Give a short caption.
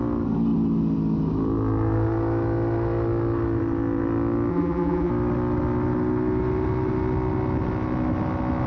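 Benelli 752S's 754 cc parallel-twin engine, running with the exhaust silencer removed, heard on board while riding. The engine note climbs and falls with the throttle, with several quick drops in pitch between pulls.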